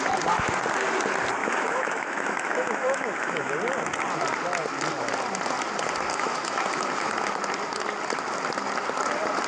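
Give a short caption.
Theatre audience applauding steadily, many hands clapping without a break, with some voices mixed in among the clapping.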